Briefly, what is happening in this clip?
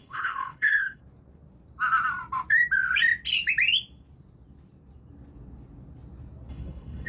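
White-rumped shama (murai batu) singing loudly in rapid, varied phrases: sweeping whistled notes mixed with harsh, rasping calls.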